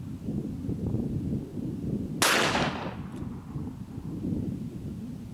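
A single .38 Special shot from a 1961 Smith & Wesson Model 10-3 revolver, fired single action, about two seconds in, with a short ringing tail of reverberation after it.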